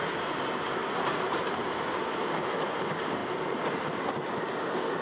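R62A subway train running through a tunnel: a steady, loud noise of wheels on the rails.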